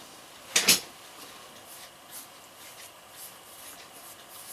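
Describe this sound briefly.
Small brush dabbing and rubbing acrylic filler into cracks in a concrete statue's legs: faint, irregular scratchy strokes.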